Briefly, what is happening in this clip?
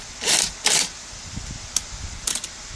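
Power drill driving a small screw into the grille in short bursts, about eight or nine brief whirring spurts, with its clutch set to 21 to avoid snapping the screw.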